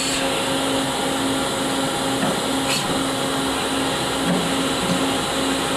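Citizen A20 VII Swiss-type CNC lathe running a cycle in 303 stainless steel: steady spindle and coolant hiss with a low hum that breaks up about twice a second, and a few faint clicks from the tooling.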